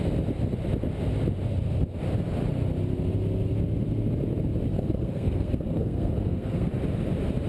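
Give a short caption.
Suzuki GS500 motorcycle's parallel-twin engine running on the move, largely buried under heavy wind rush on the onboard microphone. The engine note rises briefly a few times as the bike accelerates.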